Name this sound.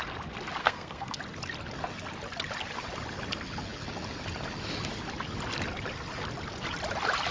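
water splashing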